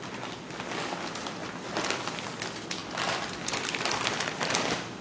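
Plastic packaging crinkling and rustling as a saree is pulled out of its packet and handled, in several crackly bursts.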